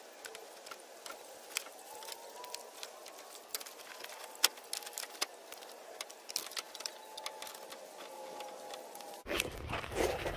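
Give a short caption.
Scattered light clicks and knocks of hands working on a pickup's radiator, its fittings and the plastic shroud clips while pulling the radiator out, over a faint steady hiss.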